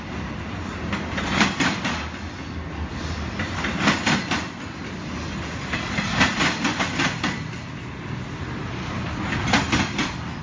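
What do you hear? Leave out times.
Union Pacific double-stack container train's cars rolling past: a steady rumble of wheels on rail.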